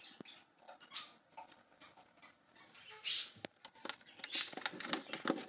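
Baby budgies making short raspy, hissing high-pitched calls, the loudest about three and four seconds in. Near the end come quick scratchy clicks as a hand scoops a chick up off the plywood floor.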